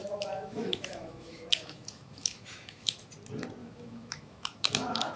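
Scattered small clicks and crinkles of a homemade paper-covered cardboard box being handled as its lid is lifted open.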